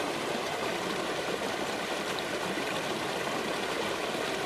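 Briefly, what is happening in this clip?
Small creek rushing and splashing over rocks in a low cascade, a steady, even flow.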